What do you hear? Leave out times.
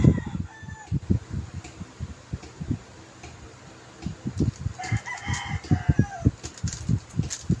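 Stickerless speed cube clicking and clacking as its layers are turned by hand.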